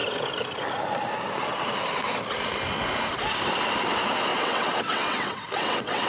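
Whine of the small electric motors and drivetrains of radio-controlled scale crawler trucks driving over sand, with the sound dipping out briefly a few times near the end.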